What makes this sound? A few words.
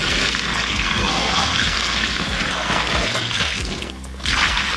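pouring water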